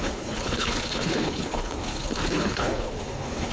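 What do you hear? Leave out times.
Riding noise from a Devinci Kobain hardtail mountain bike on a trail: tyres rolling over dirt and gravel and wind on the microphone, with a steady low hum.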